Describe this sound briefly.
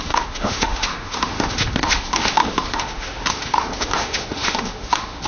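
Rubber handball being slapped by hand and smacking off a concrete wall in a one-wall handball rally, with sneakers scuffing and pattering on the concrete court. Many sharp knocks come at uneven intervals.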